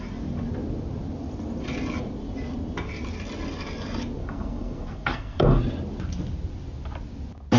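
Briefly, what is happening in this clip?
A sharp knock.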